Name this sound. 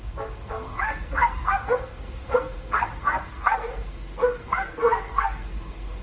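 dog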